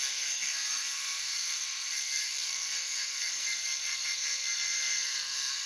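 Small angle grinder cutting through a steel rebar end: a steady, high-pitched grinding whine that holds at an even level.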